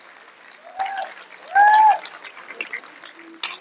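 Audience clapping lightly, with two high cheering shouts from the crowd, a short one about a second in and a longer, louder one about two seconds in.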